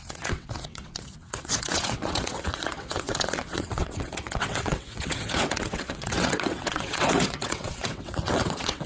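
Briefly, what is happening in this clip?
A paper hockey card pack wrapper being torn open and crinkled by hand.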